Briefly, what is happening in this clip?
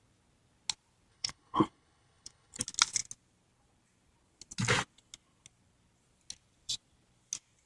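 Irregular small plastic clicks, taps and short scrapes from handling a GM E38 PCM wiring-harness connector and working a thin pick tool into it to release the terminal pins. The clicks are scattered throughout.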